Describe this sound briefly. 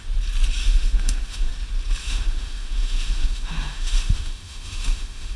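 Footsteps crunching and swishing through dry leaf litter and brush in uneven steps, over a steady low rumble of wind and handling noise on the microphone.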